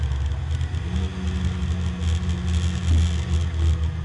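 Porsche 924 race car's four-cylinder engine heard from inside the stripped cabin, running steadily as the car slows from about 96 to 73 mph.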